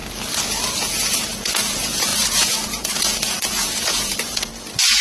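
Fire burning in the firebox of a traditional brick kitchen stove as it is fed: a steady crackle with a few sharp pops. Near the end a louder hiss sets in.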